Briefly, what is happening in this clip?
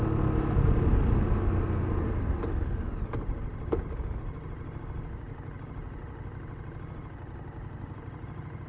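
KTM 1290 Super Duke R's V-twin engine under way with wind rush, its pitch climbing and falling.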